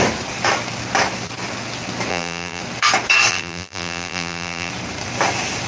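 Chicken pieces sizzling softly on a wire grill rack over charcoal. A utensil clicks and scrapes against the metal rack several times, loudest in a clattering pair with a brief ring about three seconds in.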